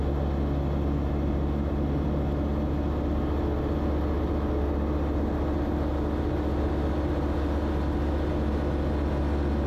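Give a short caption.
Light single-engine propeller aircraft's piston engine running at takeoff power, heard from the cockpit as a steady drone.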